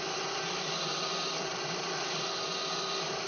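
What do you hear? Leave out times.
Milling machine spindle running an engine-turning tool pressed into fine valve-grinding paste on a cast aluminium plate, the abrasive grinding a swirl pattern into the metal.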